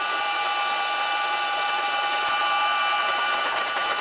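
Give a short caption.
Vintage Karger bench lathe running.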